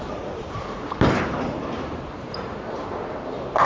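A bowling ball thuds down onto the lane about a second in and rolls with a low rumble, then pins crash and clatter near the end as it strikes the rack.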